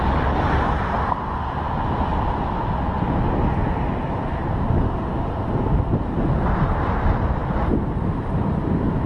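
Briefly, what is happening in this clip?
Steady road traffic noise.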